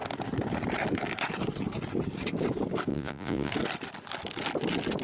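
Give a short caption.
Wind buffeting the microphone as an uneven rumble, with irregular crackles and rustles from handling throughout.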